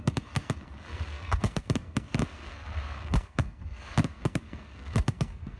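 Fireworks display: aerial shells bursting in rapid, irregular bangs, some close together, with a rushing hiss between some of the bangs.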